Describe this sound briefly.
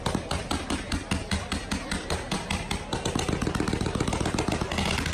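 Fireworks fired in rapid succession.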